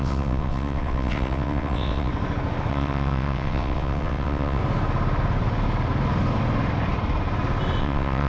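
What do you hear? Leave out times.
Motorcycle riding in traffic: steady engine and road noise.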